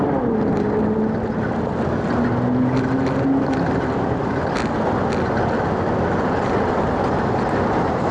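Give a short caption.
Street traffic and wind on the microphone of a moving bicycle's camera: a steady rush of noise.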